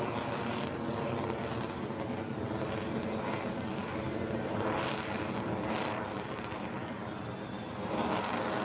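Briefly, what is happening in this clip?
F-22 Raptor's twin Pratt & Whitney F119 turbofan engines running at high power as the jet flies past.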